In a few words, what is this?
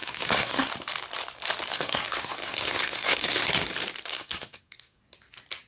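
plastic packaging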